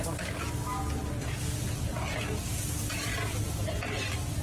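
A long metal spatula stirring and scraping meat in a giant wok, with irregular clanks of metal on metal over a steady frying sizzle.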